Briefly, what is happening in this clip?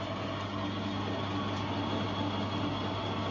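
Belt-driven wire stripping machine running with a steady mechanical hum.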